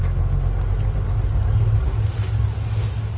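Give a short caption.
Heavy diesel earthmoving machinery running with a steady low rumble.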